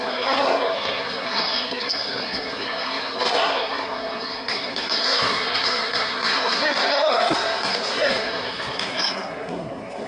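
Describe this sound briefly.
Basketball game on a hardwood gym court: the ball bouncing as players dribble, short high sneaker squeaks, and spectators talking and calling out, all echoing in the large hall.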